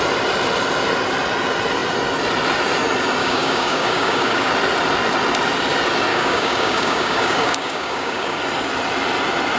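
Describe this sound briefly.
Handheld gas torch on a gas cartridge burning with a steady hissing flame, singeing the remaining down off a plucked duck.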